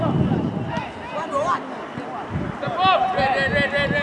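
Several voices shouting and calling across an outdoor football pitch, overlapping, with the loudest shouts about three seconds in.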